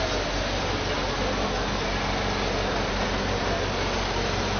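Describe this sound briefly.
A car engine idling steadily, over a background murmur of voices.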